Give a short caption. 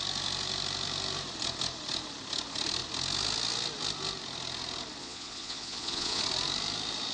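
Fiat 640 tractor's diesel engine working under load as its front blade pushes sand.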